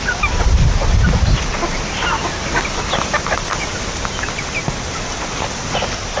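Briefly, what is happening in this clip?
A flock of free-range desi chickens clucking and calling now and then, with short scattered clucks throughout.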